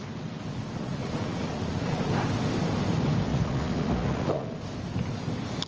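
A rushing noise like surf or wind, without words, that swells over about four seconds, eases a little and stops suddenly at the end.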